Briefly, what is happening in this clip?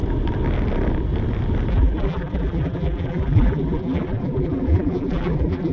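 Steady wind rush on the microphone, loud and unbroken, with a faint steady whine and scattered small clicks.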